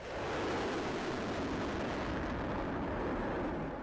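Lockheed Martin F-35 Lightning II fighter flying past with its single turbofan engine in afterburner: a loud, steady jet roar. It swells in over the first half-second and eases off just before the end.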